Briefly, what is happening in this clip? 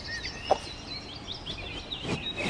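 A chorus of many small birds chirping and twittering continuously, with a few short sharp clicks scattered through it.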